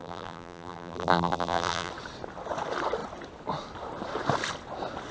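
Boots wading and sloshing through shallow marsh water and sucking mud, with irregular splashes starting about a second in; one leg sinks and gets stuck in the mud.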